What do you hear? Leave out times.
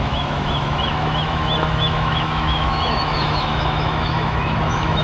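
A mockingbird singing a long run of short, high chirping phrases, over a steady low mechanical hum.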